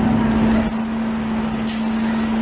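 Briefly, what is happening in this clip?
Orion VII CNG city bus pulling away from the curb, with a whine that climbs steadily in pitch as it picks up speed, over street traffic.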